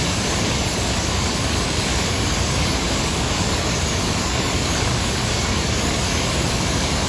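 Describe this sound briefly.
Devi's Fall waterfall pouring into a narrow rock gorge: a loud, steady rush of falling water, heaviest in the low end.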